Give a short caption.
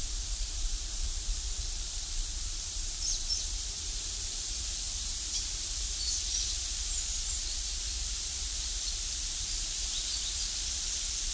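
Outdoor woodland ambience: a steady high hiss over a low rumble, with short high chirps from small birds scattered throughout.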